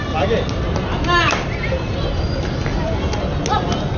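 Scattered shouts and calls from players and onlookers, with one sharp, loud shout about one and a half seconds in, over a steady low background noise.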